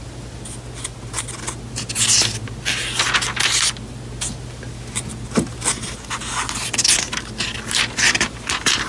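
Thin Bible-paper pages of a study Bible being leafed through and handled: soft, irregular rustles and crinkles.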